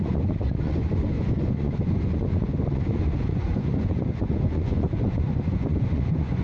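Train running at speed, heard from inside a carriage at an open window: a steady rumble of wheels on the track with wind rushing past.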